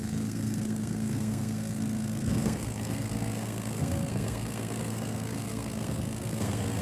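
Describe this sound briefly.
De Havilland Mosquito's twin Rolls-Royce Merlin V12 engines running at low taxiing power, heard from inside the cockpit as a steady drone. The tone changes abruptly several times.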